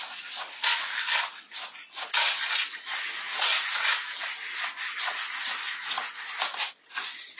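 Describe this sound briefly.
Shovels scraping through damp sand-and-cement mortar as it is spread over a floor slab.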